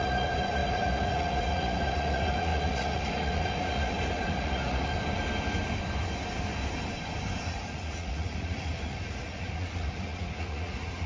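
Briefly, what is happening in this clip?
A freight train rolling past.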